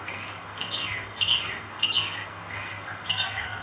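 A bird chirping: a run of short, sharp chirps that each slide down in pitch, often in quick pairs, starting about half a second in, over a faint steady hiss.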